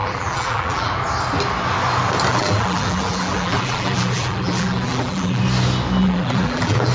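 Handling and wiping a plastic cutting board: a sharp knock about two and a half seconds in and a smaller one near the end, over a low steady hum.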